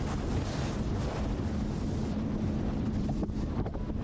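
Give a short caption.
Wind buffeting the microphone on an open powerboat running fast over choppy water, with the rush of water along the hull.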